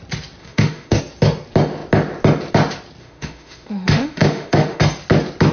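Kitchen knife striking a hard Moroccan sugar loaf over and over, chopping it into lumps: sharp, regular blows about three a second, with a short pause a little past the middle before they resume.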